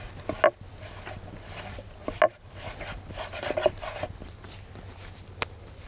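Bread dough being kneaded and pressed on a floured wooden board: two sharp slaps of the dough about two seconds apart, then softer squishing and patting.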